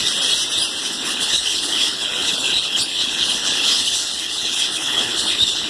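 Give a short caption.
Many budgerigars chattering together in continuous, high-pitched chirping.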